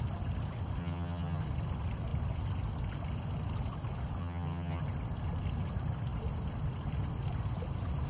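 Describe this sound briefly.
Small garden rock waterfall: water spilling steadily over a stone ledge and splashing into the pool below, with a low rumble under the splashing.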